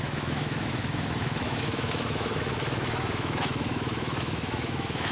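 Motorbike engine running steadily, with a few light clicks over it.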